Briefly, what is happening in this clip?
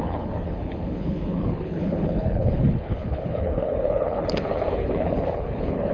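Steady low rumble with a few faint clicks scattered through it.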